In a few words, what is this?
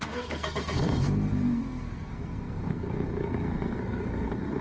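car engine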